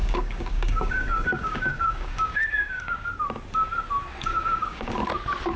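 Someone whistling a tune, a run of short notes that rise a little, then drift gradually lower, with scattered light clicks and taps.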